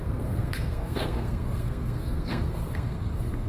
In front of the entrance convenience stores, Sony PCM D50